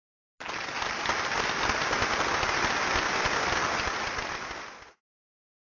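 Dense crackling noise made of many fine, rapid pops, starting about half a second in and running for about four and a half seconds before fading out.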